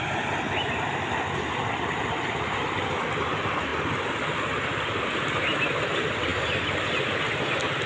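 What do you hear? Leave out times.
Water rushing and foaming through a narrow gap between grassy banks, a steady rushing noise, with a few faint chirps on top.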